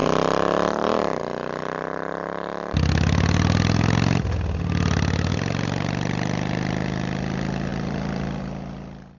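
An engine-like motor sound rises in pitch as if revving. It dips and climbs again about a second in, then runs steadily with abrupt changes of pitch, and cuts off suddenly just before the end.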